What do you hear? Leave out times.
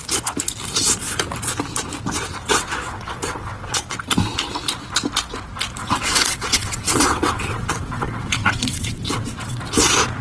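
Close-miked eating of a red-braised (soy sauce) pig's trotter: biting and chewing the gelatinous skin and gnawing at the bones, with many irregular sharp wet clicks.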